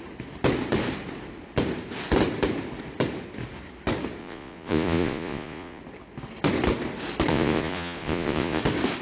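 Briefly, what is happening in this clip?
Fireworks display.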